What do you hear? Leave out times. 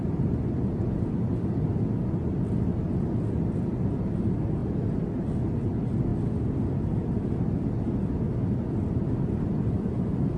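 Steady, deep rumble of jet aircraft noise on an airport apron, unbroken throughout.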